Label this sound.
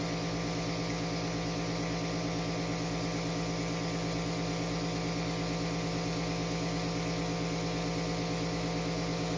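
vacuum pump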